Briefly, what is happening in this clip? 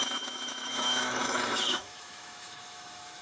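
Wood lathe motor running with a steady whine while a bowl gouge cuts a cedar-and-resin bowl blank.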